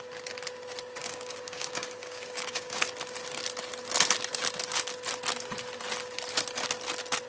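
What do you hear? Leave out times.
Clear polypropylene mushroom grow bags filled with grain crinkling and crackling as they are handled and their tops folded, with irregular light clicks. A steady hum runs underneath.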